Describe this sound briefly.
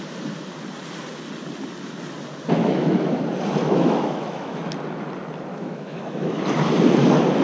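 Sea waves breaking and washing up a pebble beach, with wind buffeting the microphone.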